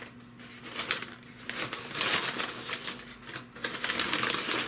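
White wrapping paper rustling and crinkling in irregular bursts as it is lifted out of a box and unfolded.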